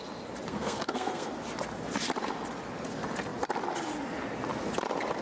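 Tennis rally on a hard court: sharp pops of racket strings striking the ball, about once a second, over a steady stadium hum.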